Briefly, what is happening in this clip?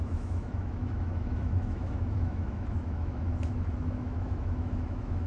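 Bus running along the road, heard from inside the cabin: a steady low rumble of road and drive noise with a faint hum and a couple of light clicks.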